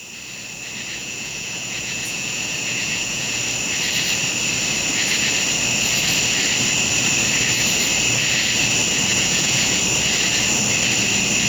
Soundscapes > Nature
Near 90 Minute Loop of Katydids and Crickets (no chimes)
I attempted to do another "condo deck recording" of nighttime Katydid and Crickets sounds. This time the windchimes were put away. However, this happened to be a busy night air travel wise. The sounds of commercial jets was almost non stop! What to do? I took a "clean sounding" 6 minute clip and I made a long loop of the insect sounds. Good for chilling or falling asleep to. Recorded with a Zoom H6 Essential. Edited in AVS Audio Editor.
night, nighttime, summer